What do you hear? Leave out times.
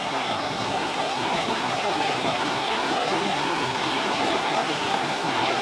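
Fast, shallow rocky stream rushing and splashing over boulders: a steady wash of water noise.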